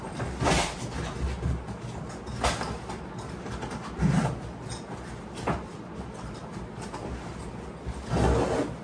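Handling of a packed fishing duffel bag: five or so short scrapes and knocks spread out over several seconds, with a longer rustle near the end, as the bag is closed up and shifted about.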